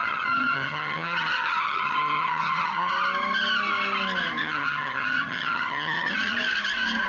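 A Nissan 350Z drifting, its tyres squealing continuously with a wavering pitch while the engine revs rise and fall underneath.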